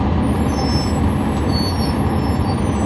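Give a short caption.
Cabin sound of a NABI 40-SFW transit bus under way, its Cummins ISL9 inline-six diesel running with steady low engine and road noise, heard from on board.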